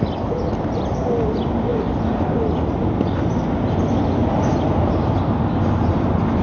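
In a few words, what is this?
birds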